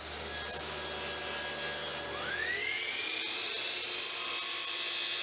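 Sliding compound miter saw: the blade winds down with a falling whine at the start, then the motor starts again a little over one and a half seconds in with a rising whine and the blade cuts through a strip of 1/2-inch Baltic birch plywood during the last second and a half.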